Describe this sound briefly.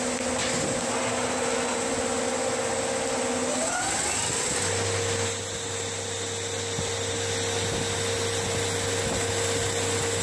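Whacheon slant-bed CNC lathe running while turning a Delrin part: a steady machine hum over a hiss.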